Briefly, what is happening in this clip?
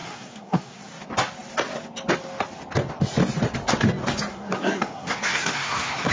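A toilet flushing.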